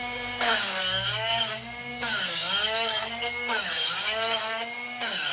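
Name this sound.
drill bit sharpener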